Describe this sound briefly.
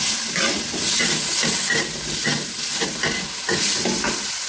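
Sliced green tomatoes sizzling in hot oil in a wok while a metal spatula stirs them, scraping and knocking against the pan.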